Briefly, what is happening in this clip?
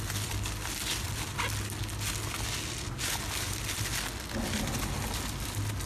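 Bubble wrap crinkling and crackling as a package wrapped in it is handled and turned over, with many short sharp crackles throughout.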